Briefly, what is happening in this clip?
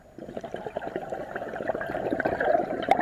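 Scuba diver's regulator breathing heard underwater.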